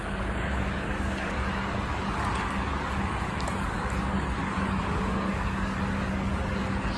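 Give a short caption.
Steady outdoor background noise: a constant low mechanical hum over an unbroken rumble and hiss.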